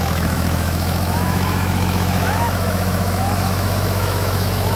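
Powertrac Euro 50 tractor's diesel engine running steadily under load, hauling a loaded trailer through deep mud.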